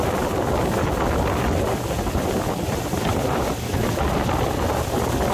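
Steady wind buffeting the microphone on a small open motorboat under way, over the outboard motor running at speed and water rushing past the hull.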